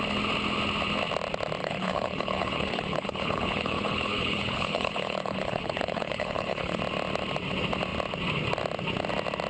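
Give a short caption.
Quarter midget race car's small single-cylinder engine running at racing speed, heard up close from on board the car, loud and steady with only slight rises and falls through the turns.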